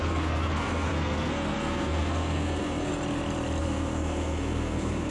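Honda motorcycle engine running at a steady cruise, recorded from the rider's seat with wind rumbling on the microphone.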